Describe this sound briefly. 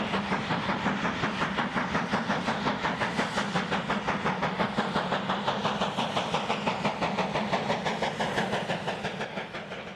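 GWR Manor class 4-6-0 No. 7822 Foxcote Manor, a two-cylinder steam locomotive, working under steam with a short train, its exhaust beating in a quick, even rhythm.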